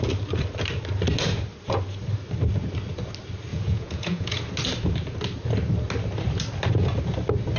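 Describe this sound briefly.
Irregular clicks, knocks and clatters of dishes, jars and utensils being handled during food preparation, over a steady low hum.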